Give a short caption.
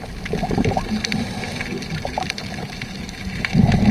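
Water heard underwater through the camera: a steady low hiss.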